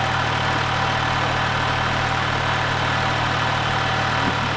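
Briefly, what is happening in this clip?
Ford 1710 compact tractor's three-cylinder diesel engine running steadily as the tractor drives with a loaded front bucket.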